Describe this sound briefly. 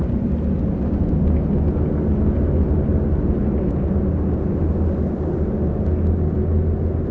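Slowed, heavily reverbed ambient drone: a dense, steady wash of low noise with held low tones under it and faint scattered clicks above.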